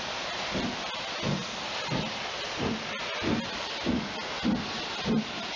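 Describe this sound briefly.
LMS Stanier Class 5 'Black Five' 4-6-0 steam locomotive No. 45231 passing and working steam.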